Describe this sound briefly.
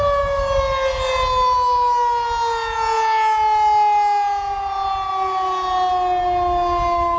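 Federal Signal 2001-130 rotating single-tone outdoor warning siren sounding a full attack signal.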